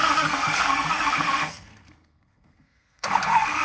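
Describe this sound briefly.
1970 Dodge D300's engine being cranked over by its high-torque starter without firing, in two bursts.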